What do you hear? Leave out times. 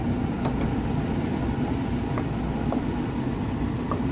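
Diced vegetables sizzling in hot butter and fat in an enameled pot while flour is stirred in for a roux, with a wooden spoon tapping and scraping against the pot a few times. A steady low hum runs underneath.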